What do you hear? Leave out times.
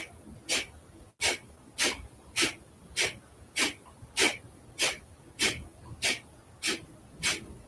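Kapalabhati breathing.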